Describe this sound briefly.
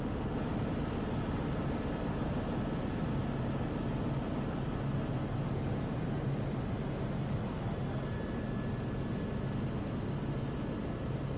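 Helicopter in flight heard from inside the cabin: a loud, steady engine and rotor drone with a thin, steady high whine over it.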